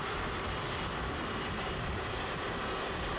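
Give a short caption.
Rolls-Royce Trent 700 jet engines of an Airbus A330-343 on the landing rollout, their whine slowly falling in pitch as the airliner slows.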